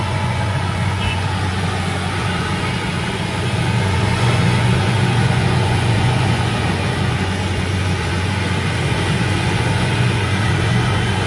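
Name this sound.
car engine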